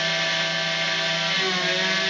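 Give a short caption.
Kress router spindle on a desktop CNC mill cutting aluminium with a small endmill: a steady high whine with a rough cutting noise.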